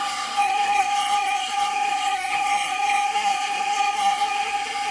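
Mini lathe running at low speed, giving a steady high whine from its motor drive, with a light tick about half a second in.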